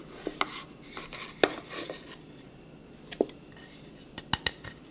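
Kitchen utensils and dishes clinking and tapping as spices are handled for a rub: sparse light knocks, then a quick run of clicks near the end.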